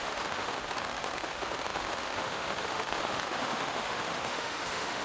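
Rain falling on a tarp overhead, heard from underneath: a steady, dense hiss of drops, with a couple of sharper single drop hits near the end.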